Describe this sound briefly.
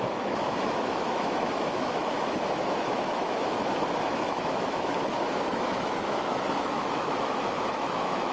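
Shallow river running over rocks, a steady rush of water.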